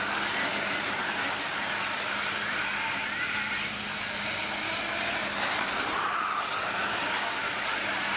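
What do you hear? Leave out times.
1/8-scale RC late model race cars lapping an oval, their motors whining up and down in pitch as they speed past.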